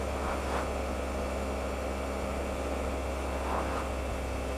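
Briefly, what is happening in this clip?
Triumph Explorer motorcycle's three-cylinder engine running under way, with road and wind noise.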